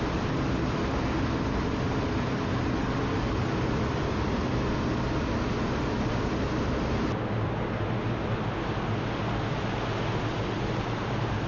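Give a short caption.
Chicken pieces deep-frying in a large pan of oil over a gas burner: a steady, loud bubbling sizzle mixed with the burner's rush.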